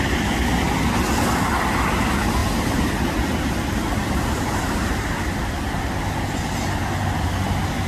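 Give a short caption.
Road traffic passing on a wet street.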